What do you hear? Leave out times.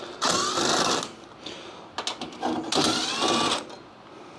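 Cordless drill backing sheet-metal screws out of the control-board carrier in an air handler's steel cabinet.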